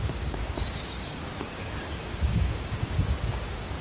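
Outdoor ambience: low wind rumble on the microphone, with a run of short, high, evenly spaced chirps, about five a second, from a small creature.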